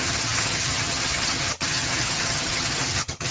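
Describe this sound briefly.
Breaded chicken pieces deep-frying in hot oil in a pan: a steady crackling sizzle, with a low steady hum underneath. The sound cuts out for an instant a few times.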